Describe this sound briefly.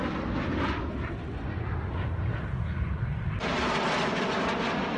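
Loud jet noise from fighter jets flying past, the first an F-35 making a low pass.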